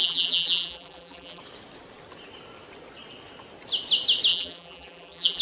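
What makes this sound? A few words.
goldfinch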